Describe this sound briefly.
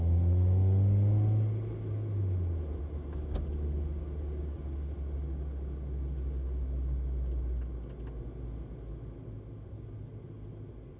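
A 1.8-litre Mazda Miata's four-cylinder engine breathing through a Fujitsubo RM-01A cat-back exhaust, heard close to the tailpipe.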